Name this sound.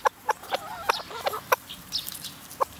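chicken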